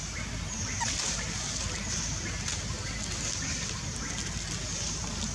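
Outdoor background noise: a steady low rumble under a high hiss that pulses on and off, with a few short clicks or rustles, the loudest about a second in.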